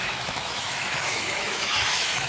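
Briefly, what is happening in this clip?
N gauge model train running steadily along its track, heard from a camera riding on it: a constant mechanical hiss with a faint low motor hum and small clicks from the wheels and mechanism.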